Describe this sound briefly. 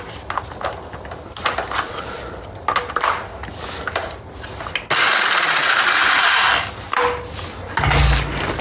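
Metal clinks, knocks and rubbing of an impact-wrench socket and hand tools being handled at a car's wheel hub and driveshaft nut.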